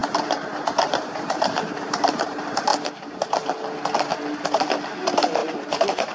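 Hoofbeats of several horses on a hard road surface: a quick, irregular run of sharp clicks as the group passes.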